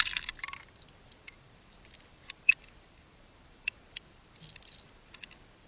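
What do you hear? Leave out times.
Underwater sound picked up by a Water Wolf fishing-line camera.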